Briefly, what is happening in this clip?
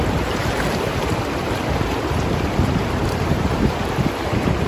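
Steady rush of a fast, rocky river riffle, with wind buffeting the microphone and adding an uneven low rumble.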